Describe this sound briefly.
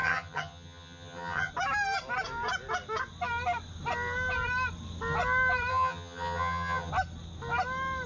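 Canada geese honking, many short calls in quick succession and overlapping, over a low steady hum.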